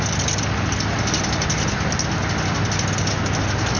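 Large farm machine's diesel engine running steadily, a low hum under a constant rushing hiss.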